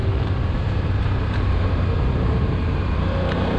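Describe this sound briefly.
KTM 1290 Super Adventure's V-twin engine running steadily while riding a gravel road, mixed with a constant haze of wind and tyre noise on the helmet-mounted microphone.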